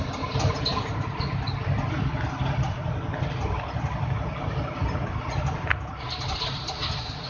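Vehicle driving at highway speed, heard from inside: steady low engine and road rumble with light rattling clicks.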